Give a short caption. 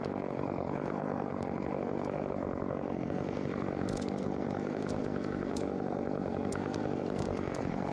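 Two-stroke chainsaw running steadily, its engine note wavering slightly under load.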